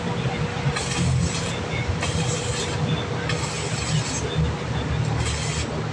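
Electric arc welding on steel in short runs: about five bursts of hiss, each half a second to a second long, broken by brief pauses as the welder stops and restarts the arc.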